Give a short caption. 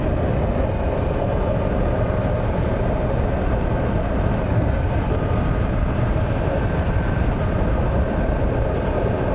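Yamaha YZF-R1M's crossplane inline-four engine running steadily while the motorcycle cruises, heard on board together with steady wind and road noise.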